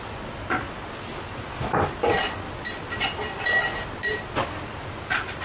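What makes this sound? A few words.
painting tools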